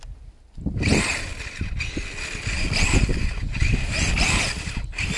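Electric motor of a radio-controlled truck whining up and down in short revs, starting about half a second in, over a steady high whine and a low rumble. Its owner suspects the cold has drained the battery.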